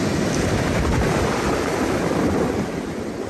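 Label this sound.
ocean waves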